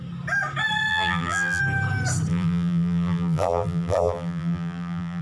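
A rooster crowing once, one long call of about two seconds. About three and a half seconds in come two short, loud noises half a second apart, the loudest sounds here, over a steady low hum.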